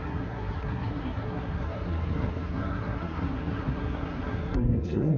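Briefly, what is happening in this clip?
Steady outdoor background hiss.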